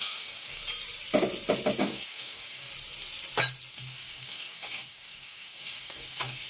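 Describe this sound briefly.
Food frying in hot oil in a pan, a steady sizzle.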